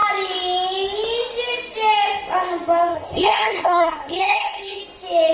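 A young boy singing solo into a microphone, in long held notes with no accompaniment.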